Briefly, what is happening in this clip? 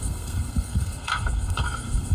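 Heavy metal tongs clinking against a charcoal grill's wire grate as raw chicken wings are set down, a dozen or so sharp clicks at uneven intervals over a low rumble.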